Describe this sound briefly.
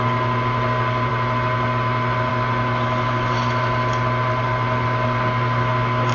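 Drill press running steadily with a constant motor hum, drilling rivet holes through a metal bearing retainer for a Porsche 944 torque-tube carrier bearing.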